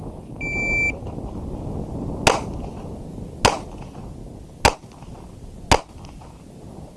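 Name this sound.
pistol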